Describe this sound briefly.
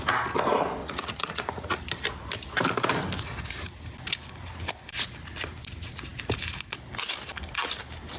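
Plastic photocard sleeves and card holders handled close to the microphone: crinkling, sliding and scraping, with many short sharp clicks and taps.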